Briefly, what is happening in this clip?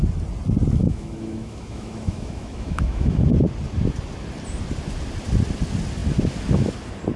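Wind buffeting the camera microphone in irregular gusts.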